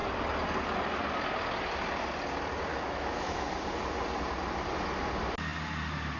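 Class 158 diesel multiple unit running past along the platform, a steady rumble of engine and wheels. About five and a half seconds in it changes abruptly to the steadier low hum of the diesel unit standing with its engine running.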